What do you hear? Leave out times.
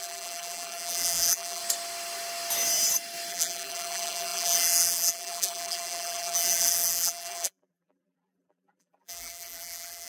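Table saw of a Hitachi combination woodworking machine running with a steady hum while a board held on end is pushed through the blade pass after pass.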